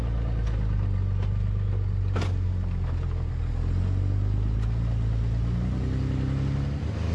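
A pickup truck engine running steadily at low revs while pulling, then revving up briefly near the end before dropping back. There are a few sharp clanks, the loudest about two and a half seconds in.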